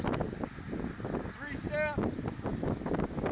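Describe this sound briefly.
Wind buffeting the microphone.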